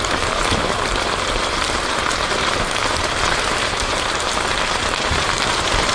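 Chicken and vegetable stir fry in its sauce sizzling and bubbling faintly in an electric skillet, brought to a boil and simmering. A steady soft hiss with small pops, with a spoon stirring through the food.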